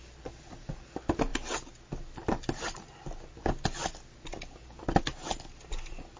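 Cardboard trading-card hobby boxes being handled, slid and set down on a table: irregular taps, knocks and scrapes with some rustling.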